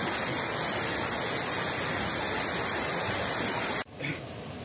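Floodwater from an overflowing stream rushing across a road and spilling down its side: a loud, steady rush of water. About four seconds in it cuts abruptly to a quieter rush.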